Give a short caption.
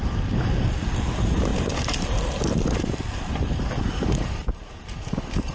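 Wind buffeting the microphone of a cyclist riding at speed, a steady low rumble.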